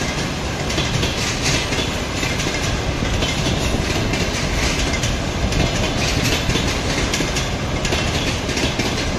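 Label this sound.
passenger train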